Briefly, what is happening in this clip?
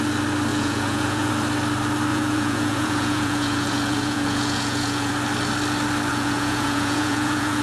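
Caterpillar motor grader's diesel engine running steadily while the blade grades dirt.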